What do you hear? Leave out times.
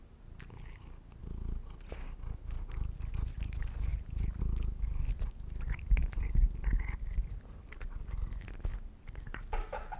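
A cat chewing and gnawing meat off a barbecued pork rib bone, with irregular sharp clicks of teeth on the bone.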